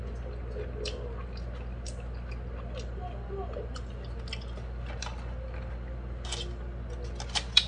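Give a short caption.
A person chewing a mouthful of hamburger with the mouth closed: soft wet chewing and mouth clicks over a steady low hum.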